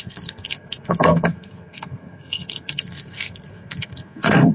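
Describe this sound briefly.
Trading cards being handled over a table: a run of light clicks and rustles as cards are flipped through and slid past one another, with about three louder knocks.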